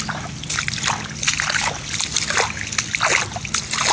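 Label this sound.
footsteps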